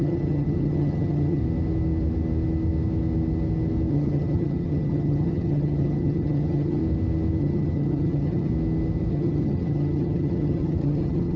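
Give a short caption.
Airbus A320 jet engines and airflow heard inside the cabin during the climb after takeoff: a steady drone with a thin, constant high whine.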